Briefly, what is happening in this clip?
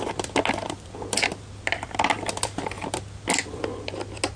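Plastic food-chopper housing being handled and closed up, with screws driven in by a screwdriver: irregular clicks, taps and short scrapes of metal on plastic.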